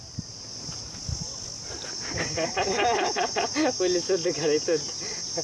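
Steady high-pitched drone of insects in the trees. From about one and a half seconds in, people laugh and chatter over it.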